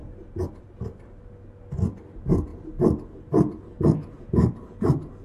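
Fabric scissors snipping through fabric, a few scattered snips at first, then a steady run of about two snips a second.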